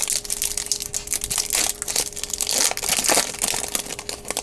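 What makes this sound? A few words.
card pack wrapper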